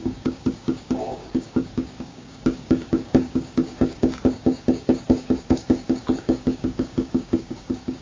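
Faber-Castell Polychromos coloured pencil scratching on hot press watercolour paper in short, quick shading strokes, about four a second, faint.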